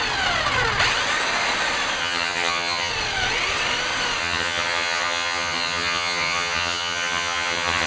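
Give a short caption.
Northern Tool double-auger electric mortar mixer running with its paddles in a bucket of mortar, the motor's whine rising and falling in pitch over and over as its speed changes.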